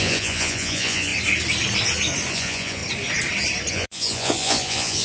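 Many caged songbirds chirping and twittering together in short, high calls. The sound cuts out for an instant about three and a half seconds in.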